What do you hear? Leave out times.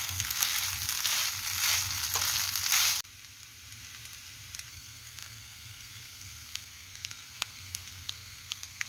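Rice, carrots and onion frying in rendered pork fat in a pan: a steady sizzle with short clicks of the stirring spatula.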